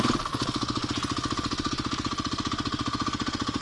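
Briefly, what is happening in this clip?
Honda CRF450R's single-cylinder four-stroke engine running as the bike is ridden along a trail, heard from a helmet camera with wind noise over the microphone.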